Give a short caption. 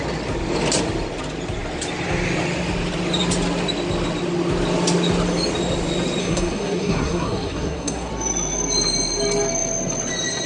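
A passenger train rolling into the station with knocks from its wheels and a low rumble.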